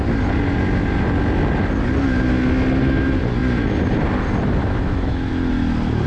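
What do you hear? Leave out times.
Bajaj Pulsar NS200's single-cylinder engine pulling uphill under load, its pitch climbing under throttle and dropping back, again and again through the ride.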